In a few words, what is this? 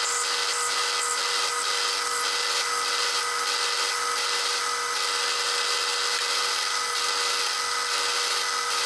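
milling machine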